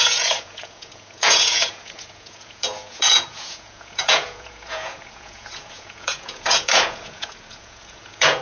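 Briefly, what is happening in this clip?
Metal spoon stirring coconut-milk stew in a stainless-steel saucepan.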